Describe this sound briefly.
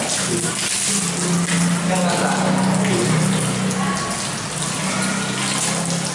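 Water running from wall-mounted ablution taps and splashing as someone washes under the tap.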